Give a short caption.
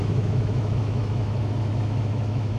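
International truck's diesel engine idling.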